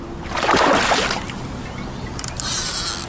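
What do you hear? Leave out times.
A fishing cast into a river.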